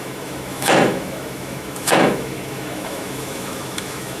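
Kitchen knife chopping down through a carrot onto a plastic cutting board while dicing: two sharp chops a little over a second apart, each with a short ringing tail, over a faint steady hum.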